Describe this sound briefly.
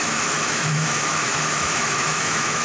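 Rice mill machinery running.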